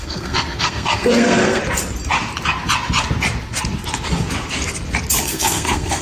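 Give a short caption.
Teddy bear puppies play-fighting: quick panting breaths and scuffling on the mat.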